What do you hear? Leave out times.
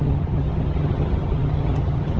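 Scania R410 truck's diesel engine and road noise while driving, hauling a loaded tanker: a steady low rumble with the engine pitch drifting slightly up and down.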